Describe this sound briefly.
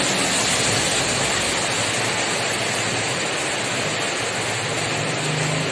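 Steady rain falling on standing water and leaves: an even hiss of many drops.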